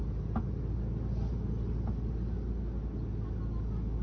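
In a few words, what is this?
safari truck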